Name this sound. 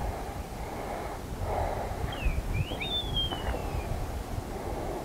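breathing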